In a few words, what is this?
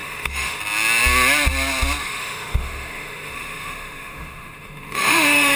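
dirt bike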